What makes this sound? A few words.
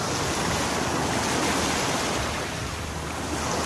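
ocean waves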